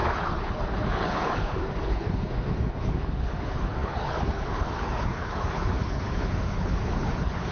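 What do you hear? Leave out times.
Wind buffeting the microphone of a handlebar-mounted camera on a moving bicycle, a steady heavy rumble, mixed with road noise from car traffic going by.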